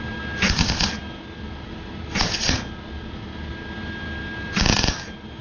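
MIG welder laying tack welds along a crack in sheet-steel firewall: three short bursts of crackling arc, each under half a second, roughly two seconds apart.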